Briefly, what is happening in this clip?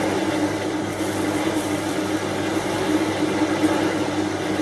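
Small Chinese benchtop metal lathe running at its slowest speed while a heavy parting-off blade cuts through a large home-cast aluminium round: a steady motor and gear hum under the continuous noise of the cut.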